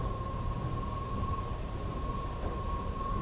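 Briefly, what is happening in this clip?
Escalator running: a steady low rumble from the moving steps and drive, with a constant high tone over it.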